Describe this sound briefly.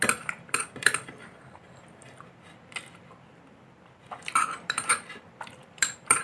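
Metal spoon clinking and scraping against a small glass bowl while scooping out the last of a rice pudding, in clusters of light clicks with short pauses between.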